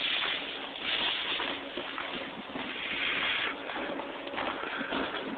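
Shallow river water running over rocks: a steady hiss that swells and fades several times, with a few light clicks.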